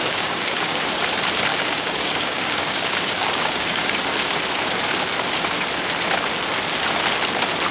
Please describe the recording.
Soundscapes > Nature
Hail turning to rain in Riverdale
A sudden hailstorm tapers off into heavy rain on an asphalt-shingled roof on the first storey of a house. You can also hear a metal downspout collecting water from a second storey above. The sound of the window being opened is audible at the start. Recorded on a Zoom H2n in 90-degree stereo mode from a window at the same level as the roof. Location is the Riverdale neighbourhood of Whitehorse, Yukon.